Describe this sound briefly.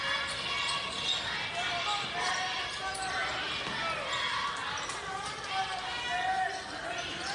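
A basketball bouncing on a hardwood gym floor during play, under steady indistinct crowd chatter from the bleachers.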